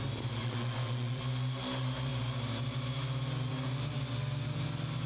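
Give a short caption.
Parrot AR.Drone quadcopter's four electric motors and propellers humming steadily in flight, heard close up, wavering slightly in pitch.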